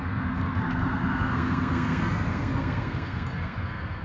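Rumble of a road vehicle going by, swelling over the first couple of seconds and easing off near the end.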